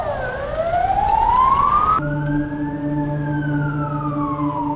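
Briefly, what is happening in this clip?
Vehicle siren sounding a slow wail.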